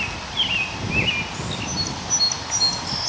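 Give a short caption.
Wild birds singing in trees: a run of short chirps.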